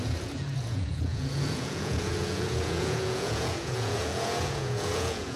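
Demolition-derby trucks' engines running hard and revving. Through the middle the engine pitch wavers up and down as the throttle is worked, over a steady low rumble.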